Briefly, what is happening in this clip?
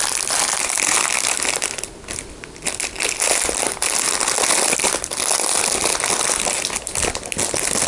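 Clear plastic packaging crinkling and rustling as hands pull it off a rolled diamond-painting canvas and bags of drills.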